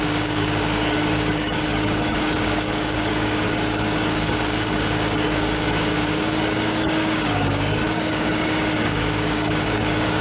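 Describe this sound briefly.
New Holland TN70 tractor's diesel engine running steadily at working speed, driving a drum mower cutting hay.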